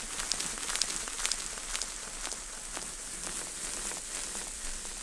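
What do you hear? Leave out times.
A fuzzy green object is rubbed and scratched close to an ASMR microphone, making a dense, fine crackling patter like light rain.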